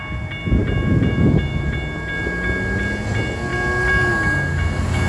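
Railroad crossing warning bell ringing in quick, even strikes, about two to three a second, over low traffic and wind rumble. The crossing is stuck in its warning cycle because a gate arm is caught on the overhead signal lights.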